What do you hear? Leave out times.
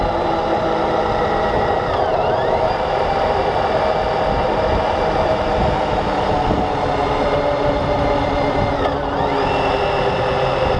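Motorcycle engine running steadily under way, over a constant rush of wind noise.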